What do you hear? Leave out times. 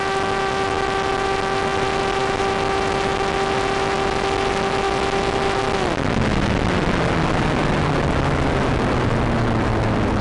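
Volantex Ranger EX's stock electric motor and propeller under throttle.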